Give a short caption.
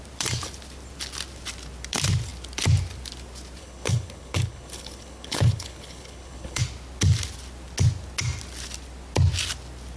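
Hatchet chopping a wooden stick on a stump chopping block.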